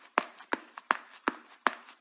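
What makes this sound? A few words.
footsteps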